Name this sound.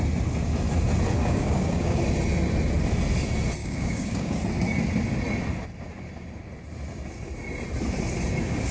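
freight train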